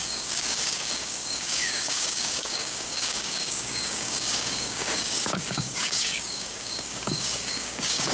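Jungle ambience: a high insect chirp repeating about twice a second over a steady insect buzz, with footsteps rustling through leaves and brush and a few sharp snaps about five and a half to seven seconds in. Two short falling bird whistles, one about one and a half seconds in and one near the end.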